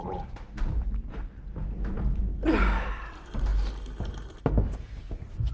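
Office noises played as a percussion piece: scattered clicks and knocks from desks and office objects. A short pitched, voice-like sound about two and a half seconds in falls in pitch.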